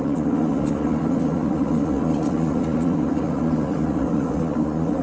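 Steady driving noise of a car heard from inside the cabin: engine and tyres on a wet road, with a few faint ticks.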